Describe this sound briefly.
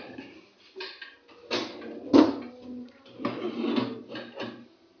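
Kitchen cabinet drawers and pull-out steel wire baskets being slid open and shut: a string of clattering slides and knocks.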